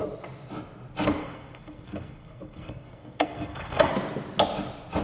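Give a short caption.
Long hand file pushed across a hickory axe-handle blank held in a vise.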